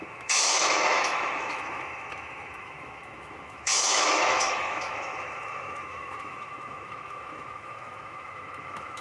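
Semi-automatic pistol firing at an indoor range: a shot about half a second in and another about three and a half seconds in, each trailing off over a couple of seconds as it echoes off the range walls.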